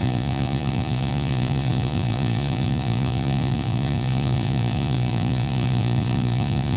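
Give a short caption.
Ram 1500 pickup's V8 idling steadily just after a cold start, after sitting unstarted for about three weeks. The exhaust cutout is open, so the exhaust is loud and uncorked.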